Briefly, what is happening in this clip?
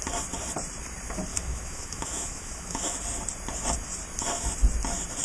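Pen scratching across paper in many short, irregular strokes as a drawing is inked.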